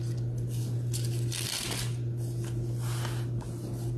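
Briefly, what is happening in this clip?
Thin Bible pages being leafed through by hand.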